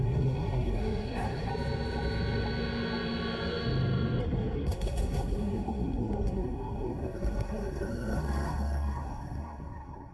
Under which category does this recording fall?
Sound effects > Other